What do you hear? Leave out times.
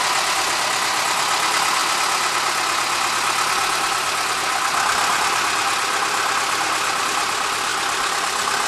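Small diesel locomotive's engine running steadily as it drives slowly along the track.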